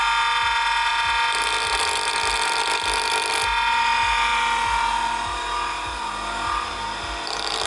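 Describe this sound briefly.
Electric motor of a Hafner double-wheel sharpening grinder starts up and runs with a steady whine.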